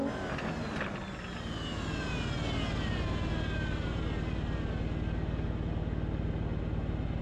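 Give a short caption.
Jeep Wrangler engine running.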